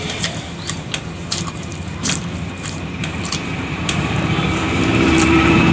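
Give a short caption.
Hand eating: fingers squishing and mixing rice and curry on a steel plate, with small clicks and chewing.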